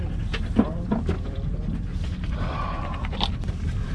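A few faint clicks and knocks as the lid of a plastic stone crab trap is unlatched and swung open, over a steady low rumble.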